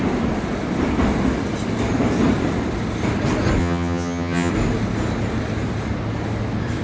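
Moscow metro train heard from inside the car: a steady loud rumble of wheels and running gear. A low steady hum joins about halfway through.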